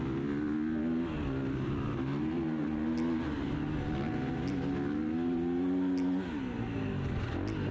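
KTM 350 EXC-F single-cylinder four-stroke enduro engine revving up and down under hard riding, the throttle opening and closing every second or two. It eases off to a lower note about six seconds in.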